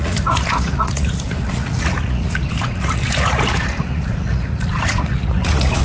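Water sloshing and trickling.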